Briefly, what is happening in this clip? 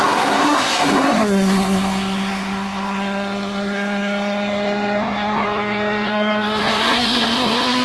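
Opel Kadett hillclimb race car's engine at high revs. First it is heard as the car approaches.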